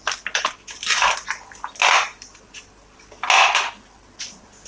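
Frozen curd cubes being pushed out of a silicone mould and dropping onto a plate: a series of short knocks and crunching clatters, the loudest about two seconds in and again about three and a half seconds in.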